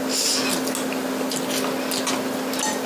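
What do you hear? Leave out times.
Forks and spoons clicking lightly against plates and bowls during a meal.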